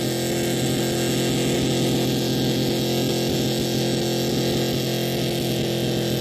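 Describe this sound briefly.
1967–72 Chevrolet pickup doing a long burnout.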